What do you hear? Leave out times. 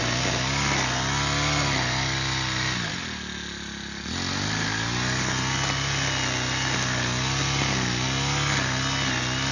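Small four-stroke engine of a wheeled push-type brush cutter running at high speed while cutting grass, its note wavering as the load changes.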